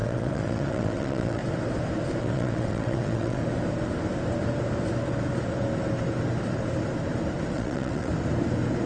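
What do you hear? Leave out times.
Airliner cabin noise on the approach: a steady drone of jet engines and airflow, with a faint whine that slowly falls in pitch.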